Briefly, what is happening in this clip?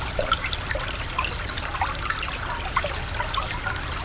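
A shallow woodland brook trickling over rocks, with a steady wash of water and many small irregular gurgles.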